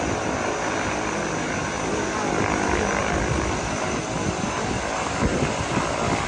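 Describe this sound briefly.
Engines of a high-wing twin-engine turboprop plane running steadily with the aircraft standing on the ground, a continuous propeller and engine drone with no clear rise or fall.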